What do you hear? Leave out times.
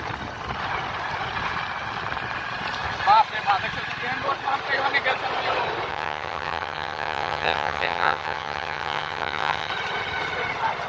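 Hero Glamour single-cylinder motorcycle engine running steadily while it is ridden, heard from the rider's seat along with voices at times.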